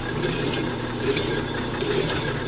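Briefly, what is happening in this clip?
Metal lathe running with a steady hum while a coarse flat file is stroked against the rim of a spinning hand wheel, giving a rasping hiss with each stroke.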